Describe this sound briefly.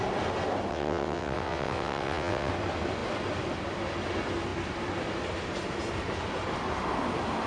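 Loaded coal hopper cars of a freight train rolling steadily past, their steel wheels clacking over the rail joints.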